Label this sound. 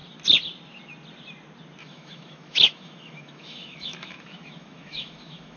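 songbird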